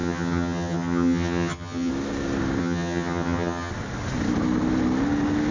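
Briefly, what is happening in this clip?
KTM 300 two-stroke dirt bike engine under way, its pitch rising and dropping again and again as the throttle is opened and rolled off, over steady wind and trail noise.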